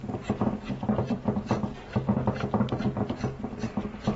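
Quick, faint scratching and clicking of a Teflon-taped 3/4-inch pipe nipple being screwed by hand onto the threaded outlet of a stainless submersible well pump.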